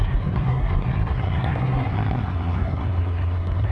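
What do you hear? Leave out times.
Twin Mercury Racing 1350 V8 engines of an offshore catamaran running steadily under way, a loud low drone mixed with rushing water from the wake.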